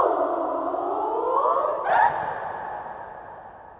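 Children's choir voices sliding down in pitch together and back up, ending on a sharp accented shout-like attack a little past halfway. The sound then dies away in the long reverberation of a large stone church.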